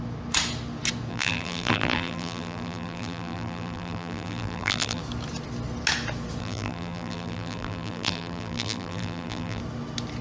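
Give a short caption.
Sharp metallic clicks and clacks from a Sig Sauer M400 AR-15 being field-stripped: take-down pins pushed out and the upper receiver swung open on the lower. About ten separate clicks.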